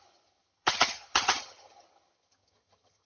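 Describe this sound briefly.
A shot timer's start beep.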